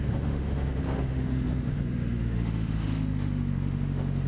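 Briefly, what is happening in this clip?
Suzuki GSX-S1000Z's inline-four engine running under way with a deep note, its pitch sagging as the bike slows from about 100 km/h to city speed.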